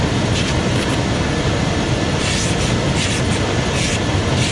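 Cobbler's finishing machine running steadily with a constant motor and dust-extraction hiss. In the second half come a few short scratchy bursts as a leather sole is pressed against its sanding wheel.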